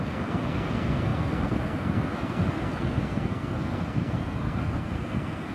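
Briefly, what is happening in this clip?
Wind buffeting the microphone, a steady low rumble, over the continuous wash of choppy sea waves.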